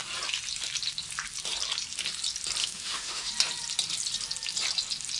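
Sliced onion and minced garlic sizzling and crackling in hot oil in a metal wok, stirred with a spatula: the onions just added to garlic that has already browned, the sauté base for the dish.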